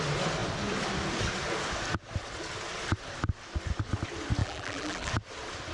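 Water rushing and splashing around feet wading through a narrow water-channel tunnel. The steady rush breaks off about two seconds in, giving way to a run of short knocks and thumps before it picks up again.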